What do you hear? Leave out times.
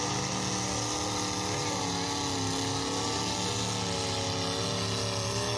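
Demolition derby cars' engines revving hard, their pitch rising and falling over and over.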